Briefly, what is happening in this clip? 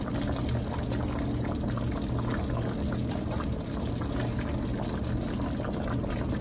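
Gravy simmering and bubbling in a stainless steel skillet, with soft wet plops as fried chicken pieces are set down into it. A steady low hum runs underneath.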